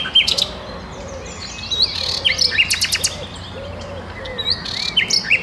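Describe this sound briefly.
Common nightingale singing.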